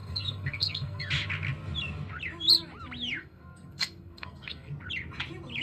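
Budgerigar chattering: a quick run of short chirps, whistled pitch glides and clicks, with one loud squawk a little before the middle.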